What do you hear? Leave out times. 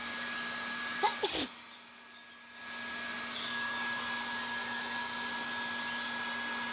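Hair dryer running steadily with an airy hiss and a steady hum.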